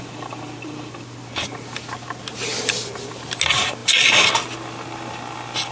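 Handling noise from a Panasonic Lumix G7 camera: fingers rubbing and clicking on its body and controls, with two sharp clicks about three and a half seconds in, over a faint steady low hum.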